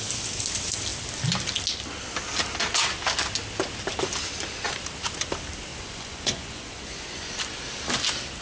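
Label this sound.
liquid pouring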